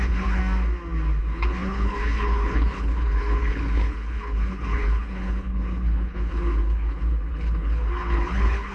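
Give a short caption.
Race car engine running hard at high revs.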